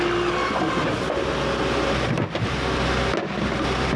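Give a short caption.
A skid steer loader's engine running steadily, with repeated knocks and clatter of broken concrete block and debris being dug out, thrown and dropped.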